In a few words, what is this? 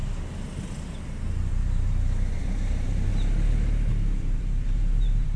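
rumble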